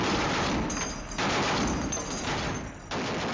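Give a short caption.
Shipboard heavy machine gun, an M2 Browning .50 calibre, firing.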